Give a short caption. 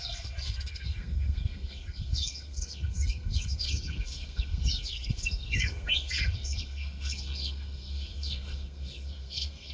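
Small birds chirping, short high calls coming thick and fast, over a steady low rumble.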